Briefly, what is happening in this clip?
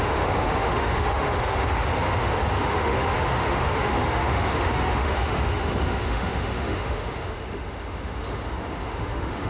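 Electric commuter train running on the line, heard from inside the front cab.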